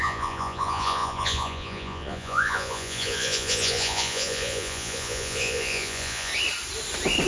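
Mixed birds calling: a falling whistle, then a held whistled note for about two seconds, a quick rising note, a run of lower repeated notes, and short high whistles near the end.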